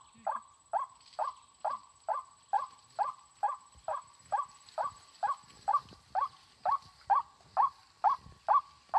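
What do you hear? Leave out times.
White-breasted waterhen (ruak-ruak) calls.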